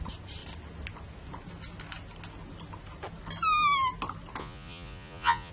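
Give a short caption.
Sussex Spaniel puppy eating dry kibble from a metal bowl: scattered clicks and crunches.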